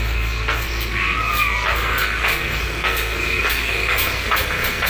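Chalk writing on a chalkboard: irregular taps and scratches of handwriting strokes, over a steady low hum.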